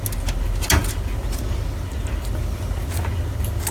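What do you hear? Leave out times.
Guinea pig eating and moving about its cage: scattered sharp clicks and crunches at irregular intervals.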